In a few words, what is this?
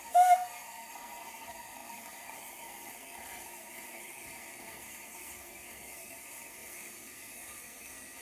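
steam locomotive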